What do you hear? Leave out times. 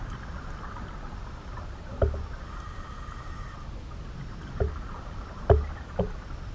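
Scuba breathing heard underwater: a faint regulator hiss on the inhale.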